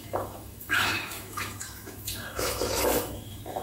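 Eating sounds from a noodle-soup mukbang: sipping broth from a soup spoon and chewing, with short slurps about a second in and again, louder, about three seconds in.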